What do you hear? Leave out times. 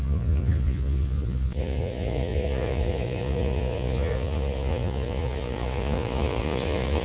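Night insects chirring steadily over a low rumble.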